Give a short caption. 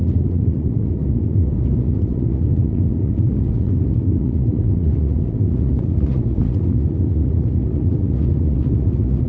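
Airbus jet's engines at takeoff thrust heard from inside the cabin during the takeoff roll, a loud, steady low rumble.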